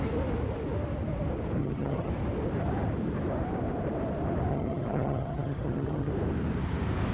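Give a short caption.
Wind buffeting the microphone over a steady low rumble.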